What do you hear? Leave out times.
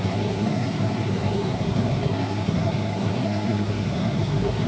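Toshiba AW-J800A-PH top-loading washing machine spinning its drum at high speed: a steady motor hum with several held tones. The spin is running stably.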